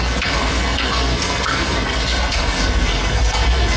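Wet smacking clicks of a mouth chewing juicy watermelon, a few sharper smacks in the first two seconds, over a steady low hum.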